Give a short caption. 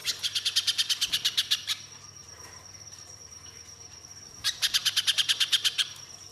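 Little spiderhunter (pijantung pisang) singing in bursts of rapid, evenly spaced sharp chipping notes.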